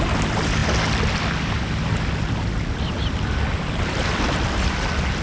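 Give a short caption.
Small waves washing up over a sandy creek shore, the wash swelling and fading a few times, with wind rumbling on the microphone underneath.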